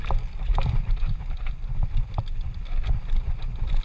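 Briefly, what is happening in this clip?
Mountain bike riding downhill on a dirt singletrack: a steady low rumble of wind on the microphone and tyres on dirt, broken by scattered clicks and rattles from the bike jolting over bumps.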